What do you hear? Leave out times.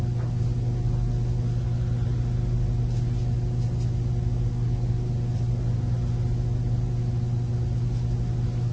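Steady low hum of room tone.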